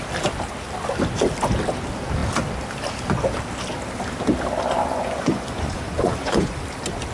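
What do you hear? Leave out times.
Wind-driven waves slapping irregularly against the hull of a bass boat, over a steady low rumble of wind on the microphone.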